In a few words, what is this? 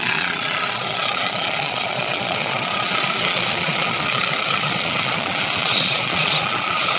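train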